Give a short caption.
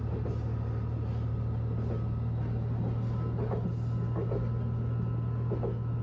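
Moka Railway diesel railcar running, heard from inside the car: a steady low engine drone with wheels clicking over rail joints.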